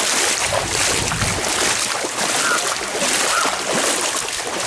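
Feet wading through shallow floodwater, sloshing and splashing with each step.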